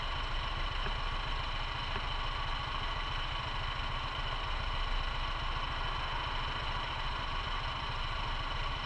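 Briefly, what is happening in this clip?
Motorcycle engine idling steadily at an even pitch.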